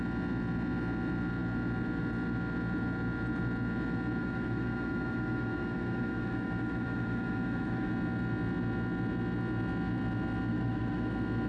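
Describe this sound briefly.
Rolls-Royce RB211 turbofan engines of a Boeing 767-300 at climb power, heard inside the cabin: a steady, loud rumble of engine and airflow with a steady high whine over it.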